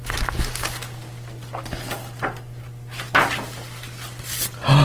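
Paper pages of a large picture book rustling and flipping as they are turned, a soft rustle about half a second in, then a few small crisp paper sounds, the sharpest about three seconds in. A man's voice begins just before the end.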